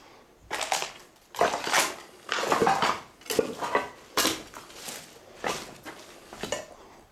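Footsteps crunching over broken bricks and rubble, with loose pieces clattering: irregular crunches about one or two a second, starting about half a second in.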